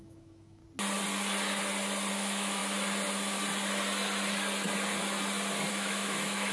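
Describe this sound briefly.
Canister vacuum cleaner running.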